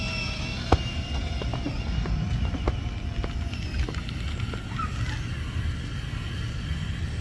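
Aerosol spray-paint can with a trigger handle hissing as primer is sprayed onto a wooden mailbox post, over a steady low outdoor rumble, with a few light clicks.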